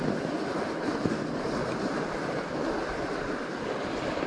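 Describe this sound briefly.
Steady rushing noise of a fat bike riding a snowy trail: the wide tyres rolling over snow mixed with wind on the microphone.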